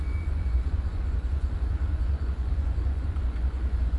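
A steady low rumble with no speech over it.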